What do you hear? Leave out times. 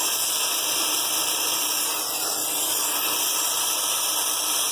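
Brazing torch flame hissing steadily while a copper refrigerant line is brazed onto a freezer compressor's stub.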